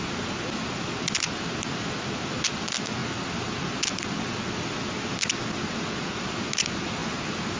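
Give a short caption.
Steady rush of the Brooks Falls waterfall, with about a dozen sharp clicks scattered through it, some in quick pairs.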